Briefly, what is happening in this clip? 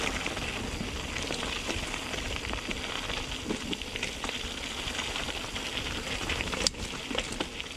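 Mountain bike riding down a rough trail: the tyres roll over gravel and stones, and the bike gives many small knocks and rattles. A steady low wind rumble sits on the chest-mounted microphone.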